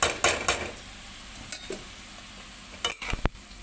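Cauliflower florets and potato pieces tipped into a metal kadhai of hot oil and spices, sizzling, with utensils clattering against the pan: a few sharp clatters at the start, then a couple of loud knocks a little past three seconds and louder sizzling near the end.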